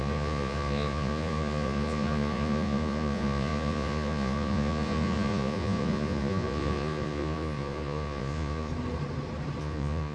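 Aerial ropeway station machinery running with a steady mechanical hum of several held tones as the haul rope draws a gondola in. A low tone in the hum fades about seven seconds in.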